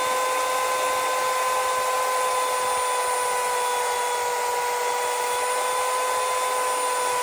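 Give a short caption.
Bosch belt sander switched on, running steadily with a high motor whine.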